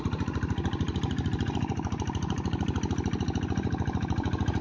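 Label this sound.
hand tractor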